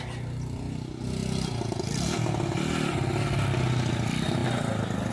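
Motorcycle engine running, growing louder about half a second in and staying strong.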